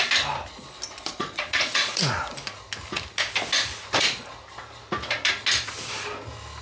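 Metal gym weight plates clanking and clinking, a string of sharp metallic knocks, as a leg extension machine is worked and loaded.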